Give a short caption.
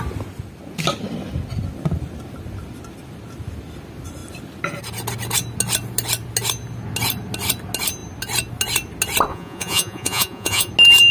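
A kitchen utensil clinking against a bowl: a couple of single knocks.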